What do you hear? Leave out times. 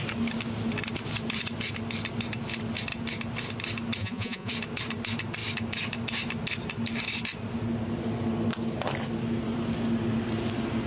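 Steady droning hum of an indoor shooting range's ventilation system, holding one pitch.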